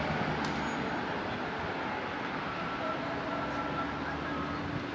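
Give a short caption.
City street traffic noise: a steady wash of passing cars.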